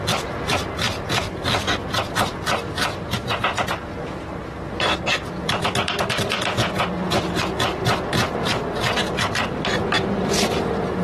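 Kitchen knife dicing an onion on a bamboo cutting board: a faint run of quick light taps, about three a second, that stops for about a second roughly three and a half seconds in and then resumes.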